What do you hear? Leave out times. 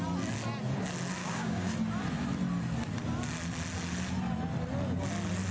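Several demolition derby cars' engines revving, their pitch rising and falling continually and overlapping.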